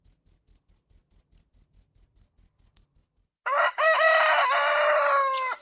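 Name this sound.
rooster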